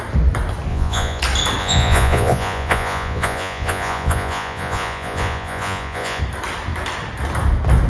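Table tennis ball clicking off rackets and the table in quick succession, about three sharp clicks a second.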